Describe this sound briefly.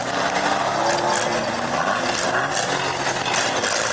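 Several banger race cars' engines revving and running hard together, their pitch rising and falling as they accelerate and lift off around the dirt track, with a few sharp knocks mixed in.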